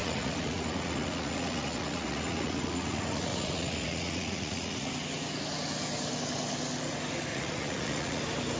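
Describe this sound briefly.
Caterpillar 3512 V12 diesel generator set running steadily at near its full 700 kW rated load on a load bank.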